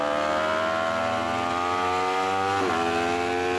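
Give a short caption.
Race motorcycle engine at full track speed.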